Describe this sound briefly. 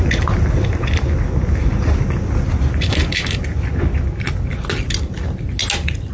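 A cat eating dry kibble from a bowl, with irregular sharp crunches as it chews.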